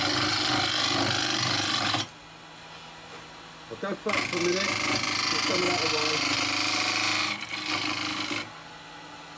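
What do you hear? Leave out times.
A carbide cutter scraping a spinning wet-wood bowl blank on a wood lathe during rough turning, over the steady hum of the lathe's motor.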